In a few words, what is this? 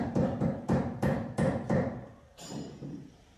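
knocking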